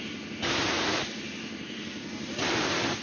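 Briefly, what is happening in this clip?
A steady machine hum.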